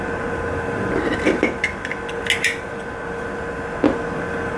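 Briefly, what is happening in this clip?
Small parts of a disassembled Glock 43 pistol handled by hand.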